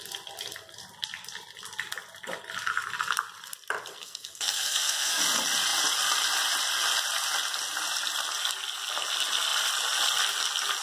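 Mustard seeds crackling and popping in hot coconut oil in a small tempering pan. About four seconds in, a sudden loud, steady sizzle takes over as curry leaves go into the hot oil.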